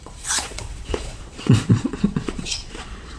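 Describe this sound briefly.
Close-miked crunching and handling sounds with scattered sharp clicks and taps.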